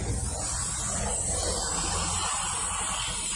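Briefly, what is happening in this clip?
Steam car-wash machine's handheld nozzle hissing steadily as it jets steam over a car's door sill and door frame, with a steady low hum underneath.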